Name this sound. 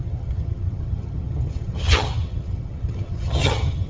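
martial arts form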